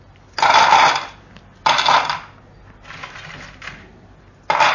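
Handfuls of crisp fried shakkarpara (sweet fried dough squares) clattering as they are scooped from a steel tray and dropped onto a plate, four times, the third fainter.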